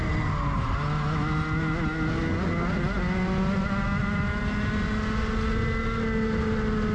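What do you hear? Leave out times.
Rotax Max Junior 125cc single-cylinder two-stroke kart engine at racing speed, its note climbing through the revs on each straight and dropping away as the driver lifts and brakes for corners.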